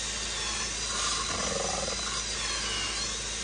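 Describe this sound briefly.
Cordless drill spinning a scrub brush against a cloth car seat, working shampoo into the fabric, over a steady machine noise.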